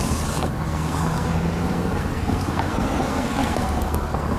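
Steady low outdoor rumble, with a faint low hum that shows for a couple of seconds and a few light ticks in the second half.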